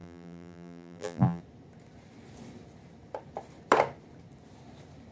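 Handling clicks as alligator-clip leads and wires are fitted to a small metal-cased stereo amplifier, then a louder knock about four seconds in as the amplifier is set down on the desk.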